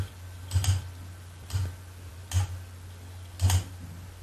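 Computer mouse buttons clicking faintly, about once a second, some clicks doubled as the button is pressed and released, over a faint steady low hum.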